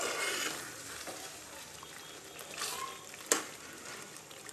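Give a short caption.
A metal spoon stirring thick chicken korma masala in a metal pot, knocking sharply against the pot a few times, while the masala sizzles in oil.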